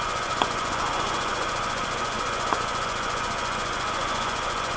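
Steady hum and hiss of room tone, with two faint clicks: one about half a second in and one near the middle.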